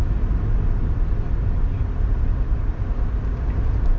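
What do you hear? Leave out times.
Car driving on city streets: a steady low rumble of road and engine noise.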